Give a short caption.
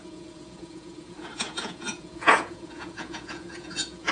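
Gloved hands handling a plastic funnel and a plastic resin bottle: scattered rubs and light clicks.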